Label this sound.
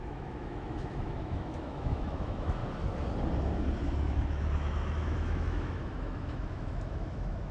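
cat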